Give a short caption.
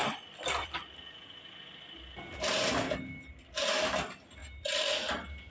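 Repeated scraping strokes on the trembesi log's surface.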